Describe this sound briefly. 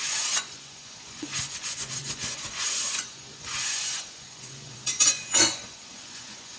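Chef's knife being polished on a wet whetstone: a run of quick, rhythmic scraping strokes.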